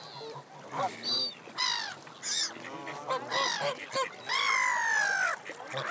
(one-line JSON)
{"title": "Rambouillet, France - An hour close to the birds on the Rondeau lake", "date": "2019-01-01 15:45:00", "latitude": "48.64", "longitude": "1.82", "altitude": "142", "timezone": "Europe/Paris"}